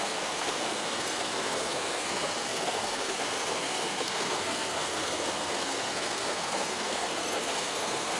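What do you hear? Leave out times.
Mountain stream water rushing over rocks, a steady, even rush.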